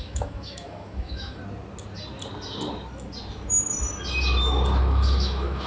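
Small birds chirping in the background. About three and a half seconds in, a light knock and then a soft rubbing of hands working a dough ball in cornflour on a wooden board.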